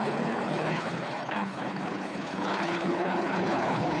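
Big-rig semi-truck race cabs' diesel engines running together on a dirt oval: a steady engine drone that dips in level about a second in, then comes back up.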